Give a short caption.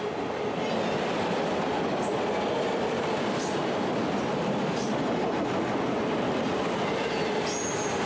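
CSX autorack freight cars rolling past at close range: a loud, steady noise of steel wheels running on the rails.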